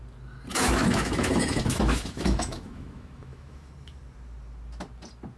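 A sudden loud clatter and scramble starts about half a second in and lasts about two seconds: a startled long-haired house cat bolting off a plastic storage tub by the window. Scattered light taps and knocks follow.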